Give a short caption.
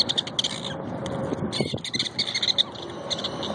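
Prairie dogs squabbling over food, a steady patter of short high chirps and chatter.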